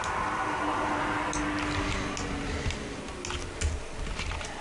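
Computer keyboard keys clicking now and then as shortcuts are pressed, about eight separate sharp clicks spread over the few seconds, over a faint steady room background.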